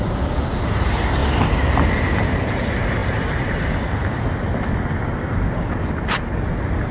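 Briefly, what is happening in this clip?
City street traffic: cars passing along a wide road over a steady low rumble of road noise.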